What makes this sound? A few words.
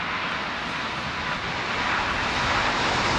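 airliner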